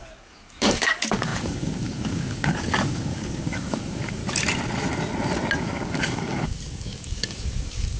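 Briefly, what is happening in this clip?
Hatchet chopping dry sticks into kindling on a wooden chopping block: a long series of sharp, irregular chops and cracks of splitting wood.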